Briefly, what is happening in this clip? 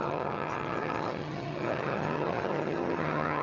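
Drift cars' engines revving hard, their pitch rising and falling again and again as the cars slide through the corners, with tyre squeal.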